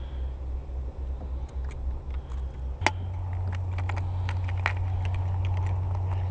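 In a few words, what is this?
tackle box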